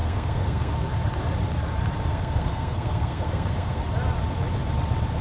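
Motorcycle engines idling while the bikes stand stopped: a steady low rumble with a thin, steady whine above it.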